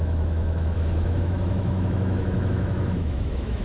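A fishing boat's engine running steadily with the boat under way, its deep hum mixed with the rush of water along the hull.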